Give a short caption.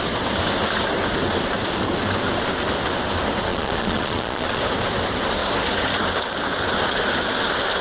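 Heavy rain falling steadily in a thunderstorm, with thunder rumbling low underneath.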